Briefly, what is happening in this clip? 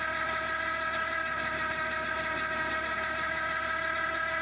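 Tractor-mounted hydraulic auger boring into soil, driven by a Massey Ferguson 9500 tractor: a loud, steady high whine from the hydraulic drive under load over the running tractor engine, unchanged throughout.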